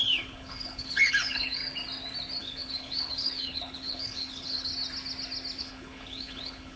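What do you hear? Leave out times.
Wild birds calling.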